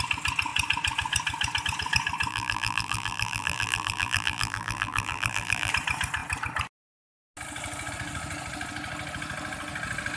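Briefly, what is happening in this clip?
Single-cylinder diesel engine of a two-wheel hand tractor running steadily with a fast, even beat as its cage wheels churn through flooded paddy mud.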